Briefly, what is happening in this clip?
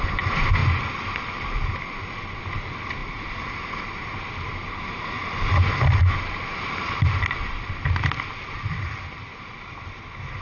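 Whitewater rapids rushing steadily around a kayak, recorded on a GoPro, with sharp knocks and splashes several times as paddle strokes and waves hit the boat and camera.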